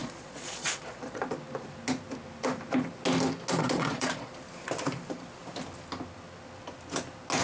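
Plastic retaining clips of a 2016 Chevy Cruze rear door panel snapping loose as the panel is pried and pulled away from the door, with knocks of the panel and tool. The snaps come irregularly, the loudest about three and a half and seven and a half seconds in.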